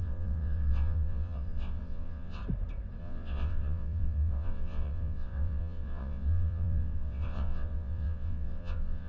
Pasiliai, Lithuania, metallic fence
strong metallic fence quarding living area of european bisons. contact microphones recording
Panevėžio rajono savivaldybė, Panevėžio apskritis, Lietuva